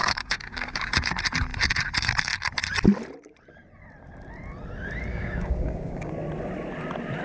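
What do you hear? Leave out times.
Choppy sea water splashing and crackling against a camera held at the surface.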